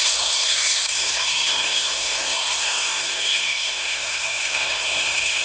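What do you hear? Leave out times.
Angle grinder grinding and cutting steel, its whine wavering in pitch as the disc bites into the metal.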